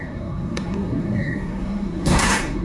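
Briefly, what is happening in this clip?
Microwave oven being set and started.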